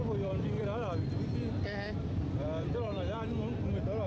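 A man talking in a local language over a steady low rumble of outdoor background noise.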